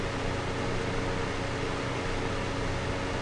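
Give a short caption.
Small desk fan running steadily: an even rush of air with a faint, constant hum underneath.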